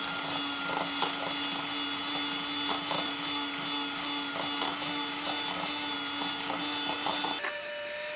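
Electric hand mixer running steadily, its beaters whisking egg yolks and sugar in a stainless steel bowl until pale. Near the end the motor hum drops out for about a second, then resumes at a higher pitch.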